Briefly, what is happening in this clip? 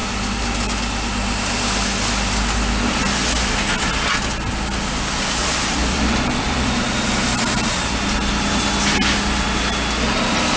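Lobster boat's diesel engine running steadily underway, heard from inside the wheelhouse, with a few sharp clicks over it.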